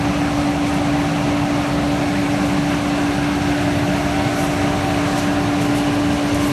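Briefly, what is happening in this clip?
A steady mechanical hum with one strong constant low tone and fainter tones above it, such as a ventilation fan or air-handling unit makes, running unchanged.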